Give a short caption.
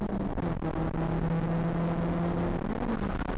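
Stock Toyota AE86's 4A-GE twin-cam four-cylinder engine running hard, heard from inside the cabin on a distorted, clipping recording.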